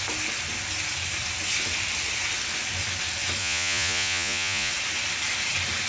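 Onion-tomato masala with cashew-and-peanut paste frying in mustard oil in a steel kadai: a steady sizzle, stirred with a wooden spatula.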